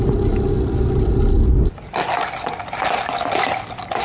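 Steady low hum of a car interior for about two seconds, then ice cubes rattling and clinking inside a plastic iced-latte cup as it is shaken to mix the drink.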